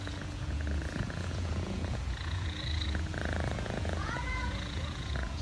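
A tabby kitten purring faintly, close up, while being stroked on the head: a low purr that swells and fades in long pulses.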